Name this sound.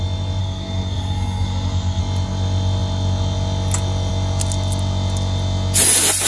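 compressed air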